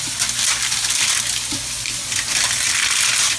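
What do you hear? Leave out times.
Crinkling, crackling handling noises as another raw burger patty is taken from its wrapping, over burger patties sizzling in a skillet.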